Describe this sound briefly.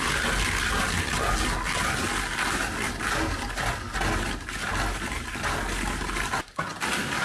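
Plastic float scraping across wet textured thin-coat render in repeated gritty strokes, smoothing out drag marks in the finish.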